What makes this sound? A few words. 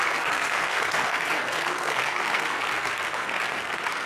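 applause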